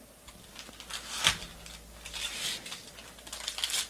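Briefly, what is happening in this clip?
Foil wrappers of 2018-19 Panini Prizm basketball card packs crinkling and tearing as they are opened by hand.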